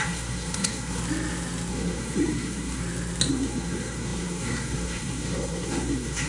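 Raw rice frying with chopped leek in a pot on the stove, stirred with a spoon that clicks against the pan a few times.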